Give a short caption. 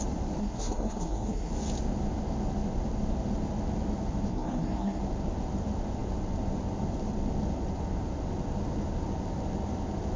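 A car driving at a steady cruising speed, heard from inside the cabin: a steady low rumble of road and engine noise with a constant hum.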